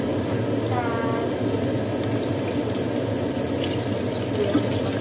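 Flour-coated crispy chicken pieces sizzling steadily in hot oil in a wok. About four seconds in, a spatula scrapes the pan as the pieces are turned.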